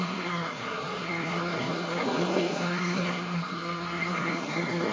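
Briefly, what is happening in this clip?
Royal commercial upright vacuum cleaner running on carpet: a steady motor hum with a thin high whine.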